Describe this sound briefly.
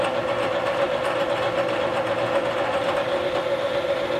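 Bridgeport vertical milling machine running, its half-inch end mill facing the top of an aluminum block as the table is fed under it: a steady pitched hum over a constant noise.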